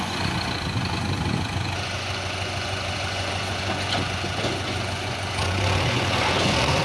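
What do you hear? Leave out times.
JCB 3DX backhoe loader's diesel engine running under load as the machine pushes soil with its front bucket; the engine note holds steady.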